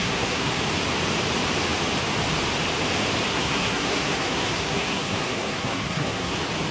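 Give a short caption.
Steady rush of strong storm wind, buffeting the microphone with an uneven low rumble.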